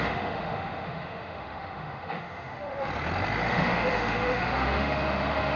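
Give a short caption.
Massey Ferguson 385 tractor's four-cylinder diesel engine working hard under heavy load as it pulls an overloaded sugarcane trolley.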